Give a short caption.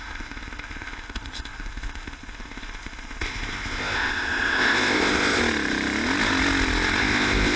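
Honda CRF450R four-stroke dirt bike engine revving hard under load up a hill climb.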